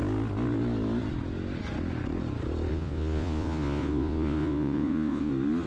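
KTM SX-F four-stroke motocross bike engine under the rider, revving hard, its pitch rising and falling repeatedly as the throttle is opened and rolled off.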